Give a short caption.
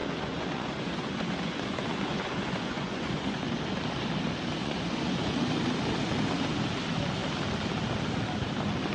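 Steady rushing noise of a river in flood, a broad even rumble of fast-moving muddy floodwater with no break.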